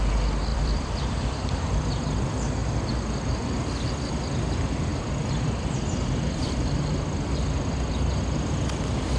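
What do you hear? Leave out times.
Insects trilling steadily in high, unbroken tones over a low background rumble.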